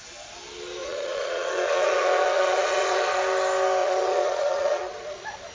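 Steam locomotive's whistle blown in one long blast, swelling in over the first second or so, holding a steady chord-like tone, then cutting off about five seconds in.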